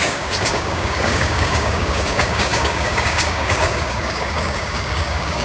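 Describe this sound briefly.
Indian Railways passenger coaches passing close at speed, their wheels clattering in a steady rhythm over the rail joints beneath a loud rolling roar.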